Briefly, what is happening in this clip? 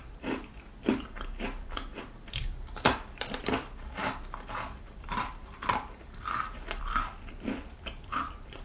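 Biting and chewing small crunchy Kitty Cookies, with many short, irregular crunches.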